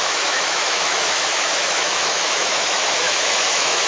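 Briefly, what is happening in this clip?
Ocean surf: a steady rushing wash of small waves breaking near the shore.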